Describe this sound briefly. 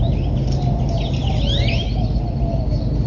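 Mixed calls of a flock of feeding birds.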